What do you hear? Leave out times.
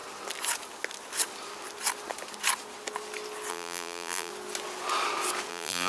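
Small scrapes, clicks and rustles of a freshly found porcini being picked and handled among forest litter.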